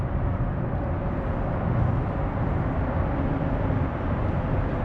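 Steady rumble of road traffic crossing the bridge above, an unbroken noisy hum.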